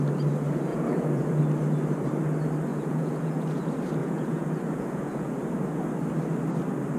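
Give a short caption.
Steady, distant engine drone over a constant outdoor noise.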